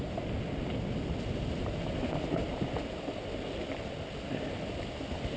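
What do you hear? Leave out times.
Mountain bike riding fast down a leaf-covered dirt trail: a continuous rushing noise of tyres and air.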